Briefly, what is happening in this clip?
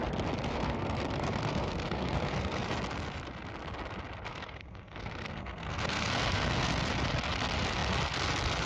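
Wind buffeting the microphone.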